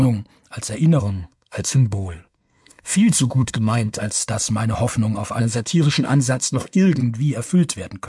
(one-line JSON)
{"title": "an der a 2 - lkw-parkplatz", "date": "2009-08-08 21:37:00", "description": "Produktion: Deutschlandradio Kultur/Norddeutscher Rundfunk 2009", "latitude": "52.22", "longitude": "11.05", "altitude": "182", "timezone": "Europe/Berlin"}